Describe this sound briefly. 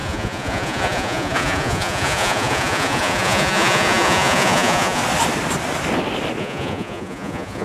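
Off-road 4x4s, among them a Jeep Cherokee, driving over sand and into muddy water: engine noise that swells and eases, with wind buffeting the microphone.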